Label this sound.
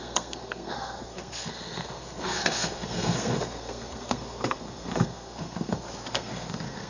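handling noise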